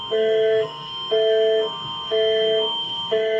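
The Canadian Alerting Attention Signal that opens a British Columbia emergency alert test, received off an FM broadcast. A steady high tone holds under two chords that alternate about every half second, a higher pair and a lower pair, four times over.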